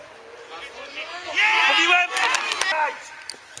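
Shouting voices on a football pitch: a loud, high-pitched shout starting about one and a half seconds in, with other calls overlapping, then a few short sharp knocks near the end.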